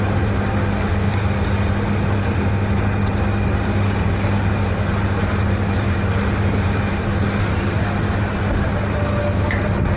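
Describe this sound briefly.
Steady low hum of running kitchen equipment.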